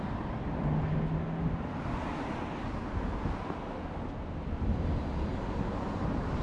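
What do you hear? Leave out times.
Street traffic.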